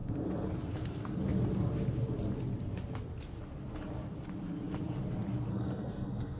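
Low, fluctuating rumble of wind buffeting the microphone of a camera carried on foot.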